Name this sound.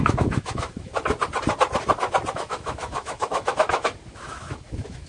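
rubbing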